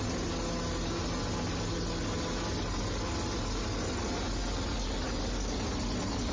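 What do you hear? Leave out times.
Fortschritt E-281 self-propelled forage harvester running steadily while harvesting maize, heard from inside its cab: a constant diesel drone with a hum that wavers slightly in pitch.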